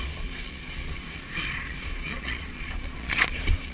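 Wind rushing over the microphone and water hissing under a pair of water skis towed across a lake, with a steady low rumble. A short, sharp, louder burst comes about three and a half seconds in.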